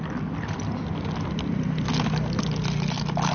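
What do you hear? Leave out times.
Wet freshwater snail shells clicking and knocking together as a handful is scooped from a basin of water, with splashing and dripping.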